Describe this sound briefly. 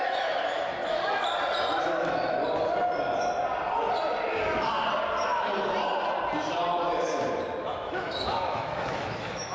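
Basketball game in a large gym: a ball dribbled on the hardwood court, with players' and coaches' shouts on and off throughout.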